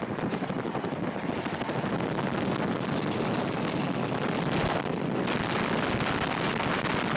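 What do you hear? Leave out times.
Scania truck running with an open exhaust, no silencer, as it passes close alongside: a loud, rough engine sound mixed with wind on the microphone.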